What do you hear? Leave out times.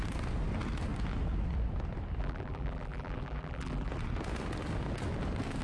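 Large aerial fireworks going off in a dense barrage, with rapid overlapping booms and crackles and no break between them.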